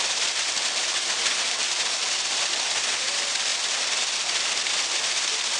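Water falling from an outdoor waterfall and splashing into the pool below, a steady rushing splash.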